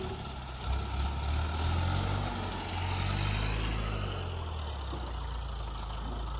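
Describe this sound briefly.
Hydra mobile crane's diesel engine running, its speed rising and falling several times.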